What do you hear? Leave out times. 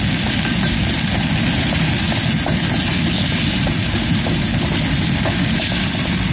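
Spice paste sizzling steadily as it is sautéed in oil in a small pot on a portable gas stove, stirred with a bamboo spatula, with a low rumble underneath.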